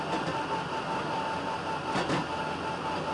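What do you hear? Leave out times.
Railroad motorcar (speeder) running along the track.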